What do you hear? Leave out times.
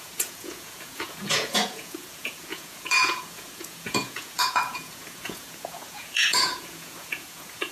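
Metal spoon and fork clinking and scraping on a ceramic plate as food is scooped up: faint scattered clinks.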